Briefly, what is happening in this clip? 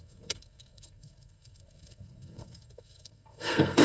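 Intermittent handling sounds of adhesive tape and suede leather being fitted to a wooden vise jaw pad.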